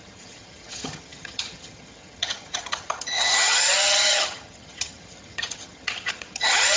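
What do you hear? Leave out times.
Cordless drill-driver driving screws into a wooden hub in three short runs, its motor whine rising in pitch as each run starts. Light clicks and taps from the parts being handled come before and between the runs.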